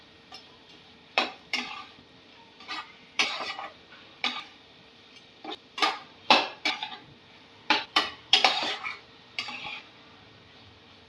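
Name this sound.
spatula stirring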